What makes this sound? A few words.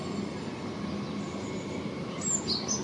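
bird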